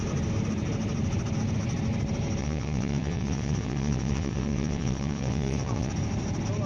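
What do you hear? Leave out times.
Combine harvester running steadily while harvesting maize, heard from inside the cab: a constant, unchanging drone of engine and threshing machinery.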